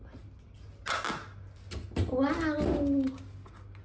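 Aluminium foil baking cups being handled and pulled apart, with two sharp metallic clicks about a second in and light crinkling; a woman says "Wow" in the middle.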